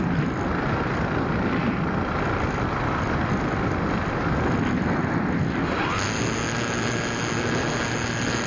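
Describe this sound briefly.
Bixler foam RC plane in flight, heard from its onboard camera: a steady rush of wind.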